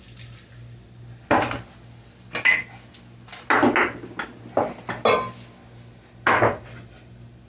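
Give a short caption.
Kitchenware being handled on a countertop: about seven sharp clinks and knocks as a drinking glass, a metal measuring spoon and a cup are picked up and set down.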